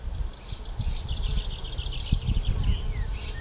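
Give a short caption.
Bees buzzing as they fly among the flowers.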